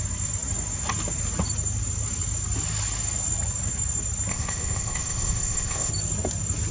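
Insects droning with one steady high-pitched tone over a low rumble, with a single sharp click a little over half a second in.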